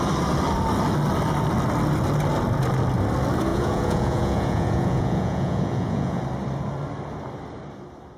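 Cars driving over a railway level crossing over a steady low rumble, one engine rising in pitch as it pulls away about three and a half seconds in. The sound fades out over the last few seconds.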